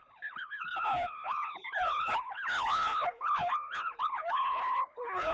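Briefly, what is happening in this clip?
Gray wolf pack, adults and pups, howling in chorus.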